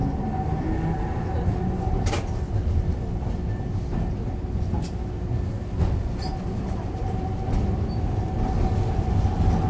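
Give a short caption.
Nagasaki Electric Tramway streetcar running on its rails, heard from inside the car.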